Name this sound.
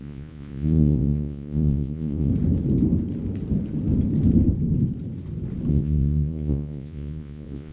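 thunder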